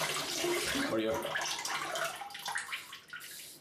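Water running from a tap into a bathroom sink as the safety razor is rinsed between passes; it tails off after about three seconds.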